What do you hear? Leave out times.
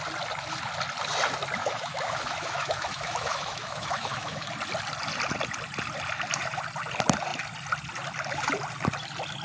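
Tilapia in a floating river fish cage splashing at the surface as they take thrown feed.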